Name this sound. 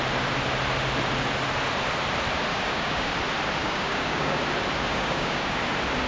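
ambient noise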